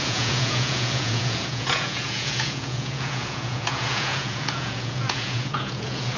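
Food sizzling on a hot iron teppan griddle, over a steady low hum. A handful of sharp clicks of metal spatulas striking the griddle come every second or so.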